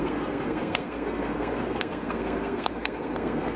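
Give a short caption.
A sheet of paper rustles and crackles with scattered sharp clicks as it is folded in the hands. Underneath runs a steady, loud rumbling noise.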